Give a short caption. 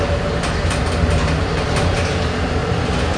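Inside a lift car: a steady low hum from the lift's machinery, with three sharp clicks.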